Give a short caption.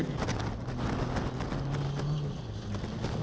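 Car engines running and accelerating, their pitch rising several times.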